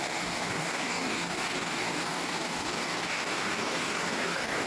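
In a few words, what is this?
waterfall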